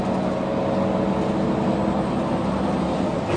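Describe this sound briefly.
Mercedes-Benz O530G Citaro articulated city bus heard from inside while riding: engine and drivetrain running steadily.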